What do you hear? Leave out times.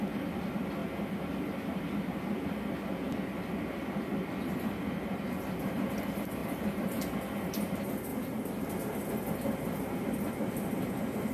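CNC vertical lathe turning a large steel disc: a steady machining drone with a strong low hum and scattered light ticks.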